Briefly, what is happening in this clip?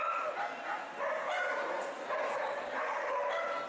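Steady din of many dogs barking and yipping at once, with people's voices mixed in.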